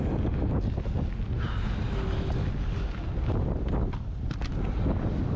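Wind buffeting the microphone on the deck of a sailboat under way, with the rush of water along the hull underneath.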